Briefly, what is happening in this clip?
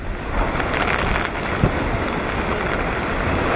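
Strong gusty wind with rain, buffeting the microphone.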